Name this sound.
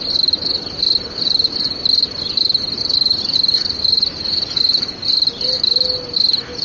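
cricket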